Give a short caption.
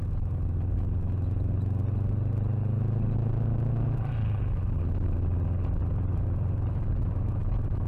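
Car engine and tyre noise heard inside the cabin through a dashcam's built-in microphone while driving: a steady low hum, with the engine note rising and falling a few times.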